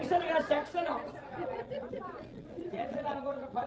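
Speech: actors speaking stage dialogue, louder in the first second and again near the end.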